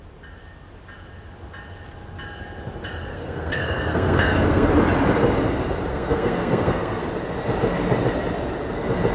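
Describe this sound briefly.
Passenger train passing close by.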